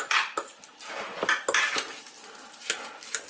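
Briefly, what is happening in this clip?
Metal fork stirring and mashing sweet potato and egg in a glass baking dish, with frequent irregular clicks and scrapes of the tines against the glass.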